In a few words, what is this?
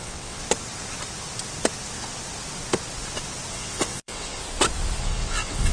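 hoe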